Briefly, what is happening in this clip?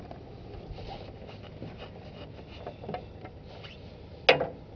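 Scattered knocks and clicks of gloved hands working at a VW T3 Transporter's rear oil filler: the fold-down number-plate flap, the filler cap and a plastic engine-oil jug being handled.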